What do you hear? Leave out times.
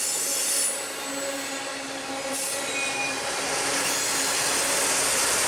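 Loaded auto-rack freight cars rolling past close by: a steady loud rumble and rattle of steel wheels on rail, with high-pitched wheel squeals coming and going several times.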